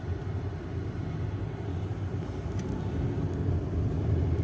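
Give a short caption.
Car engine and road noise heard from inside the cabin of a manual car on the move, a steady low rumble that grows gradually louder as it speeds up. A few light clicks sound over it.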